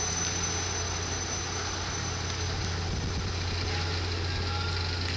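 Medical helicopter running on the helipad: a steady low rotor and turbine drone with a thin high whine, getting a little louder about two and a half seconds in.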